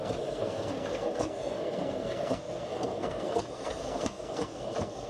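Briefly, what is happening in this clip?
Lanz Bulldog tractor's single-cylinder two-stroke engine running with a steady beat of exhaust pulses, with voices in the background.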